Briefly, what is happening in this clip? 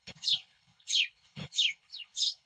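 A small songbird calling over and over.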